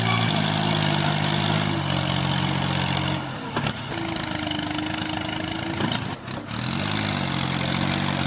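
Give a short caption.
Tractor engine running with a low steady drone whose pitch shifts a few times.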